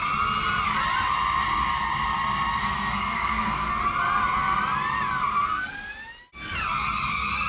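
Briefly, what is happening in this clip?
Ford Mustang Mach-E 1400 prototype drifting: its electric drive whines, the pitch sliding up and down with the throttle, over rough tyre noise.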